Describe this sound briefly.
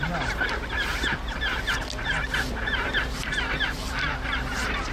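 Chinstrap penguin colony calling.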